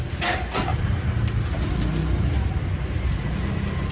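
Steady low rumble of street traffic, with a couple of brief crinkles of a plastic bag being handled about half a second in.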